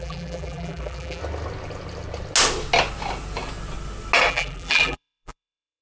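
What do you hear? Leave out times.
Meat-and-cauliflower curry bubbling gently in an aluminium pressure cooker.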